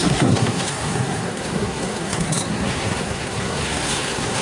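Steady rush of wind and rough sea, with the rescue boat's propeller wash churning astern under tow and wind buffeting the microphone.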